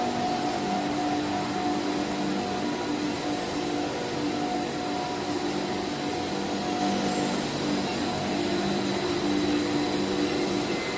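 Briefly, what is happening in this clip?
Steady hum and whir of a running plastic pipe extrusion line, with motors, extruder and cooling tank all running and several constant tones.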